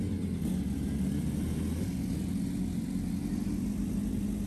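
Sport motorcycle engine running steadily at an even pitch, over a low rumble.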